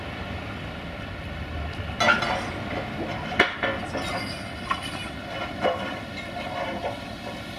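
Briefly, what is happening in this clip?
Steel bars and pipes knocking against the trailer's steel ramp sections.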